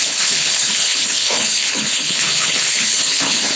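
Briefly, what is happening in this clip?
A metal spoon stirring and scraping a mashed-potato mixture in a hot kadhai, with a steady sizzle of frying and frequent clicks and scrapes of the spoon against the pan.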